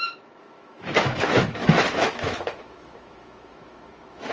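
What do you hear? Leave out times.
A brown paper shopping bag crinkling and rustling as an animal scrambles on it.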